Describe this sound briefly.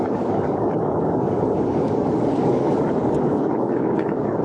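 Long March 6 rocket engine exhaust: a steady, even rumble as the rocket climbs after liftoff, with a few faint crackles.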